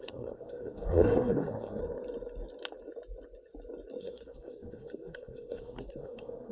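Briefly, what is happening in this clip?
Muffled underwater sound of water moving around a submerged camera, a steady dull rushing with scattered crackles and low knocks.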